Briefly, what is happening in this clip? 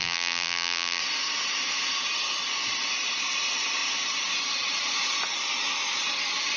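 Steady hiss of an air-acetylene brazing torch burning, while a freshly brazed copper line-set joint on the air handler is cooled with a wet rag.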